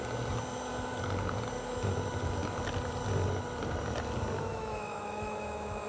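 Electric hand mixer running steadily, its beaters churning through cake batter as flour is worked in. Near the end the motor's pitch falls as it winds down, and a short click follows as it is switched off.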